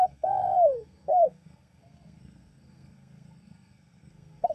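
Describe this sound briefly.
Female spotted dove cooing.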